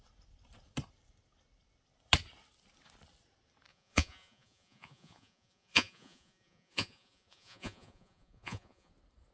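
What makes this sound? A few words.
hand tool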